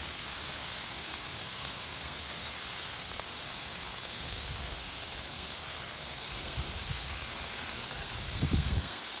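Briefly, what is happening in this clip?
Beef smash-burger patties sizzling steadily on the hot steel of a Blackstone flat-top griddle, with scattered scrapes and taps of a metal spatula as the patties are flipped.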